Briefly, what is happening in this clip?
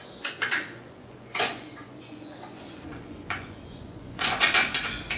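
Irregular metallic clinks and taps of open-end wrenches against aluminium tubing and a bolted bracket as a bent aluminium tube is fitted under a tail boom.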